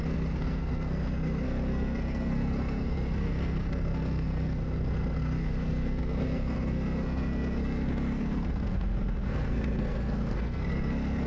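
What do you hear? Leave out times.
Motorcycle engine running while riding, steady and loud under continuous road noise.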